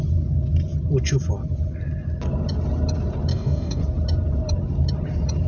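Car driving slowly, heard from inside the cabin: a steady low drone of engine and road noise. About halfway through there is a single click, followed by faint, regular ticking about twice a second, like a turn signal as the car takes the roundabout.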